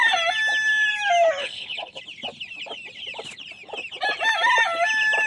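A rooster crows twice, each crow about two seconds long and ending on a falling note, one at the start and one about three and a half seconds in. Between and under the crows, other chickens keep up a dense run of quick, high clucks and chirps.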